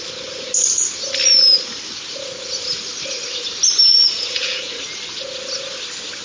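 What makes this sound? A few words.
birds and frog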